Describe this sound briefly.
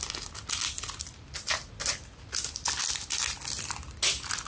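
Glossy slime being kneaded and stretched by hand.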